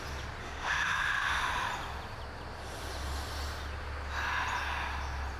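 A woman breathing: a strong breath about half a second in and a softer one about four seconds in, over a steady low hum.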